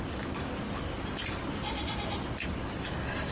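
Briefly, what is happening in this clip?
Rural background of insects chirping steadily.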